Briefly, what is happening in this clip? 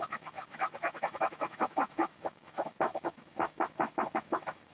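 Fingernails skritching on a round cardboard cat scratcher.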